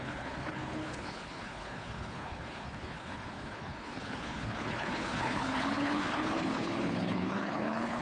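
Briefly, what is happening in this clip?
City street traffic: a steady wash of passing cars and engines.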